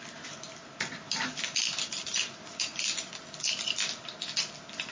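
Close-up handling noise: irregular crinkles and light clicks as a small object is turned over in the hands. It starts about a second in.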